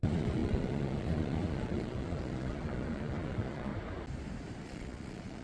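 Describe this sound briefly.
Ocean surf washing over shoreline rocks, mixed with wind on the microphone.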